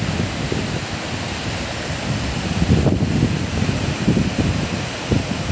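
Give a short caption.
Whitewater rapids of the Sindh river rushing in a steady roar, with gusts of wind buffeting the microphone.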